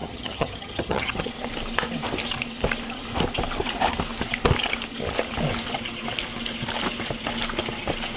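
Wet squelching and rubbing of hands kneading a raw pig's stomach in flour and salt in a stainless steel bowl, with many small irregular squishes and taps: the stomach being scrubbed to work off its slime.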